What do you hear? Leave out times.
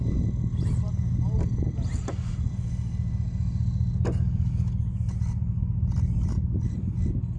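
Radio-controlled drag cars making passes over a steady low rumble.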